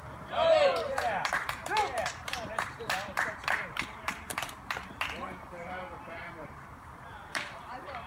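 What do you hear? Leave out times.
Baseball bat hitting a pitched ball with a single sharp crack, the loudest sound, for a base hit.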